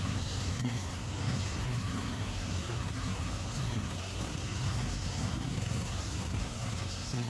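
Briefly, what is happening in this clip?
Petrol brush cutter with a nylon trimmer line running at high speed, cutting grass along stones.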